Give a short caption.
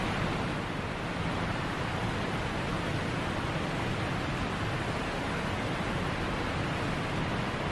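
Steady rush of falling water, an even hiss with no separate splashes or events.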